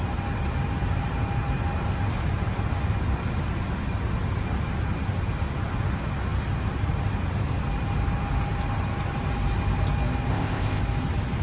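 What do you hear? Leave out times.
Open-top double-decker tour bus driving through city traffic: a steady low engine and road rumble, with a faint whine that comes and goes.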